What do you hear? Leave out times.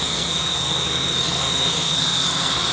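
Ingersoll Rand VHP400WIR portable diesel air compressor running steadily, a constant high-pitched whine over the low engine drone.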